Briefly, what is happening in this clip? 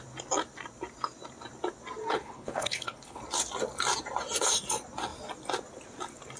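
Close-miked chewing of spicy balado squid and rice eaten by hand: a steady run of small wet clicks and lip smacks.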